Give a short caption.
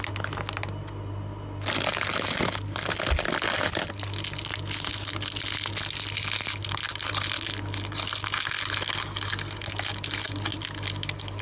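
Plastic bag and foil wrappers of Witor's Il Boero chocolates crinkling and rustling as they are handled, cut open and unwrapped.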